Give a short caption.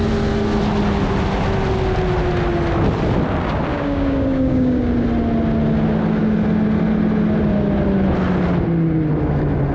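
2021 Polaris Indy XC 850 snowmobile's two-stroke twin engine running under way. The engine note holds steady.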